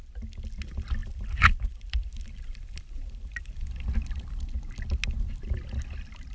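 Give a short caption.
Shallow-water surge heard underwater.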